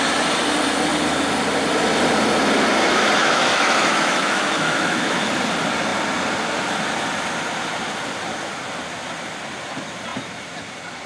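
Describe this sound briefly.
Class 150 Sprinter diesel multiple unit departing.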